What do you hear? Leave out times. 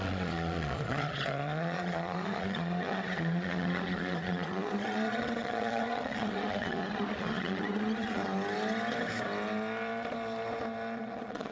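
Rally car's engine revving hard, its pitch rising and falling repeatedly as the driver works the throttle through a drift, with tyres skidding and squealing on the cobbles.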